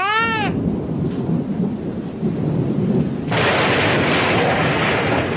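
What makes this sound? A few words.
baby cry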